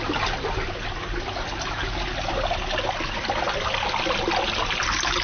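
Water from the pump-fed garden water feature running and trickling into the pond, a steady splashing that grows a little louder toward the end.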